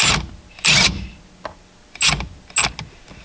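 Cordless impact driver running a steering column nut down in about four short bursts, tightening it onto the splines through a short hub.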